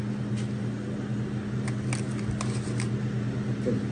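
Steady low mechanical hum, with a few faint light clicks scattered through it.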